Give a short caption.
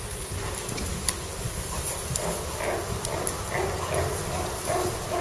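Horse trotting on the sand footing of an indoor arena, over a steady low rumble.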